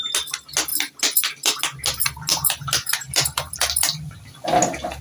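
Maize-flour kachori deep-frying in a kadhai of hot oil, the oil crackling with quick, irregular pops.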